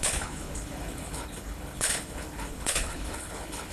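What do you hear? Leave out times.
Heavy cleaver striking a round wooden chopping block: five sharp, irregularly spaced chops, each ringing out briefly.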